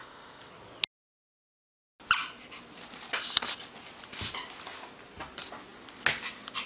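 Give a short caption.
Small Pomeranian dog whimpering and giving short yips, among many short sharp clicks and taps.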